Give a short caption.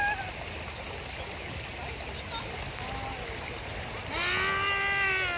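Steady rush of flowing stream water.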